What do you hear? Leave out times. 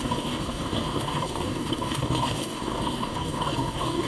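Scuba divers breathing underwater through their regulators.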